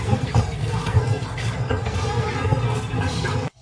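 Water running in a bathtub: a steady rushing splash that cuts off abruptly near the end.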